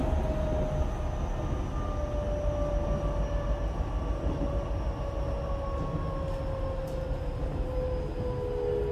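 Tokyo Metro 10000 series electric train heard from inside the car: a steady rumble of wheels on rail, with the traction motor and Mitsubishi IGBT-VVVF inverter whine falling steadily in pitch as the train slows.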